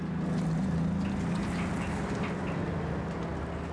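Articulated dump truck's diesel engine running as the truck drives along a gravel haul road, with tyre noise on the gravel. It gets louder into the first second and then holds steady.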